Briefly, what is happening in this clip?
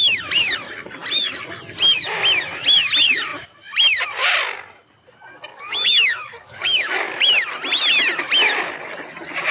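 A flock of Eurasian wigeon, the drakes calling again and again with high whistled 'whee-oo' notes that rise and fall, in clusters with short gaps between them. Bursts of harsher, noisier sound mix in among the whistles.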